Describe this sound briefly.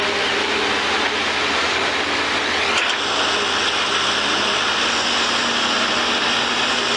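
Diesel engines and hydraulics of Hitachi and Kobelco crawler excavators running steadily under load as they dig soil and load dump trucks.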